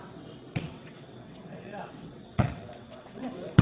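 A volleyball being struck by hand three times during a rally. The last hit is the loudest, and players' voices are faint in the background.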